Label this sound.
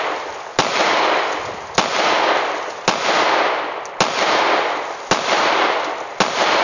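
pistol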